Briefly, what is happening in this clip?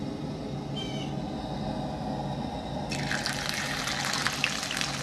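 A low steady hum.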